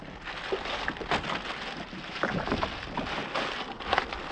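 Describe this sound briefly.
Knocks and rustling as a plastic chum bag is handled and lowered over the side of a drifting jet ski, with water gurgling against the hull.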